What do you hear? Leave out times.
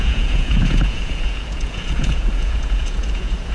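Wind buffeting a helmet-mounted GoPro's microphone during a mountain bike ride: a steady low rumble under a thin high hiss.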